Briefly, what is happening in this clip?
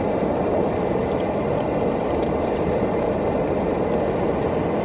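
Portable gas camping stove burner running at a steady, even rush under a pan of soup.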